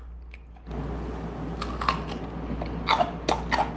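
Crunching as a man chews kkakdugi, cubed radish kimchi: a run of crisp crunches from about two seconds in.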